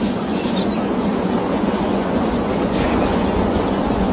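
Steady high insect drone of the bush, from cicadas or crickets, with a couple of short rising bird chirps about half a second in.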